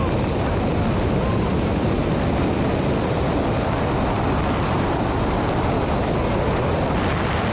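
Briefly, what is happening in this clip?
Wind rushing over the helmet-camera microphone, a loud steady roar, as a tandem parachute canopy swings through steep turns.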